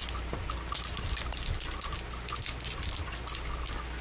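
Homemade sea glass wind chime, strands of sea glass pieces on line, jostled as it is held up, the pieces clinking against each other in quick, irregular, high clinks.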